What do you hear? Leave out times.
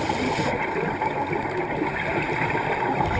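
Scuba regulator breathing heard underwater.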